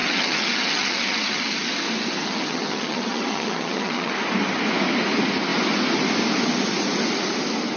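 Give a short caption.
Sea surf breaking and washing through a narrow channel between shoreline rocks.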